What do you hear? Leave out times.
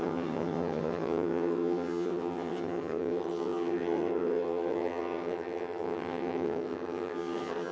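Historic Formula 1 cars' racing engines passing at speed, several at once, the pitch sweeping up under acceleration and dropping through gear changes and braking.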